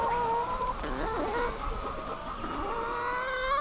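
A flock of hens calling and clucking, several long drawn-out calls overlapping with shorter ones.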